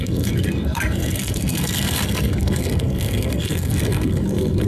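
Thin plastic bag crinkling in the hands as sticky rice is packed into it, in scattered short crackles, over a steady low rumble.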